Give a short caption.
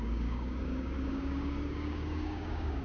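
Busy city avenue traffic: a steady rumble of cars and buses.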